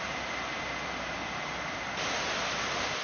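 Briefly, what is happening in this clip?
Rushing water: a river pouring over a low dam and rocky riffles.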